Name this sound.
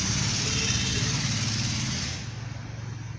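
template scraping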